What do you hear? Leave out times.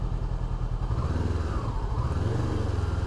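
Honda sport bike engine idling.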